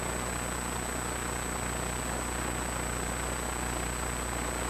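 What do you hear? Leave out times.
Steady low hum with a thin high-pitched whine running along with it, unchanging throughout.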